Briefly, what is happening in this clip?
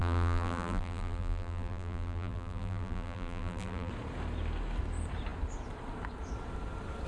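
Audi TT 8N's 1.8-litre turbocharged four-cylinder engine running as the car drives along.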